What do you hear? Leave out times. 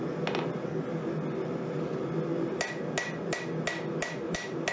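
Hand hammer forging a red-hot steel knife blank on a 132-pound Vevor anvil.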